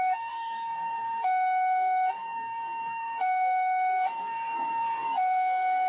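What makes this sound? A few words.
siren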